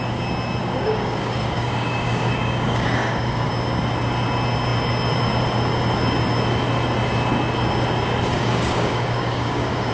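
SWF TF600VK automatic tray former running: a steady machine hum and hiss with a faint high whine, and a couple of faint knocks.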